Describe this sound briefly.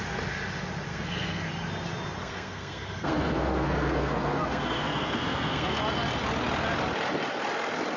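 Roadside outdoor noise: a loud, steady wash of passing road traffic with indistinct voices in the background.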